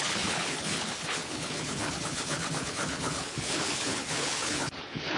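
Hand scrubbing of a wooden floor: a scrubbing brush or rag in a gloved hand rubbing back and forth across the boards in quick repeated strokes, a couple of strokes louder about three and a half seconds in.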